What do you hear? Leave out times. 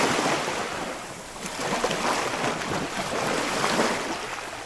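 Sea waves breaking on a shore.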